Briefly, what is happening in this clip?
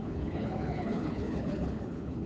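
Steel roller coaster train, SeaWorld San Diego's Manta, running along the track overhead.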